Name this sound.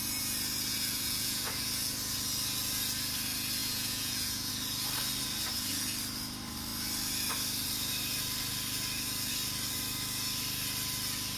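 vehicle engine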